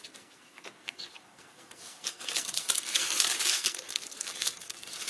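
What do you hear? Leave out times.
Ragdoll kittens' claws scratching and scrabbling on the sisal-rope posts and carpet of a cat tree as they climb. The sound comes as scattered short scratches.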